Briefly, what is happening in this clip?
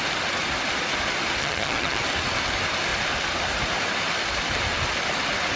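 Small creek waterfall pouring steadily over rock ledges into a pool.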